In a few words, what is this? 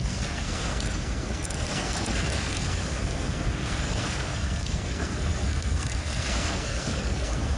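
waves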